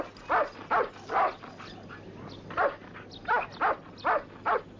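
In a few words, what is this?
dog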